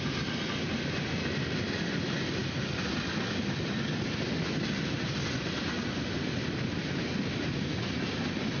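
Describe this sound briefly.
Freight train cars, here empty flatcars, rolling past close by: a steady, loud rumble and clatter of steel wheels on the rails that holds unbroken throughout.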